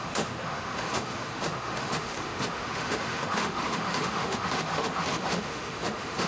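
HP DeskJet 4252e inkjet all-in-one printer running a copy job: the document feeder and print mechanism run with a steady whir and frequent sharp clicks as the page feeds through and prints.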